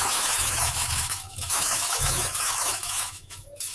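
Aluminium foil crinkling and rustling as it is pressed down and wrapped around the rim of a cooking pot to seal it, with a brief break about one and a half seconds in and a short pause near the end.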